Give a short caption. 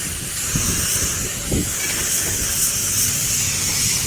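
Compressed-air paint spray gun with a siphon-feed cup hissing steadily as it sprays paint.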